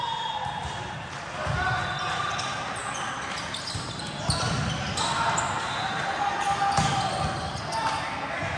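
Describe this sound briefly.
Indoor volleyball play in a large, echoing hall: the ball being struck and bouncing at intervals, short shoe squeaks on the court, and players' voices calling out across the rallies.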